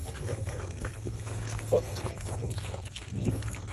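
Kunekune pigs snuffling and chewing as they root through straw for scattered Cheerios, many small rustles and crunches with a couple of short soft grunts.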